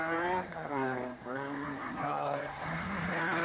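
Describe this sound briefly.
Rally car engines, Peugeot 205s among them, revving hard through a tight bend one car after another. The revs drop as each car brakes into the corner and climb again as it accelerates away.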